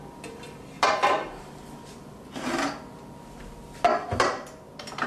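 Two fluted torte pans being handled and set down on the kitchen counter: four separate knocks with a short ring, about a second and a half apart.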